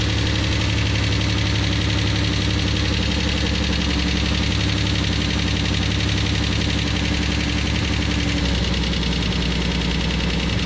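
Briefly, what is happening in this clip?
Two short beeps.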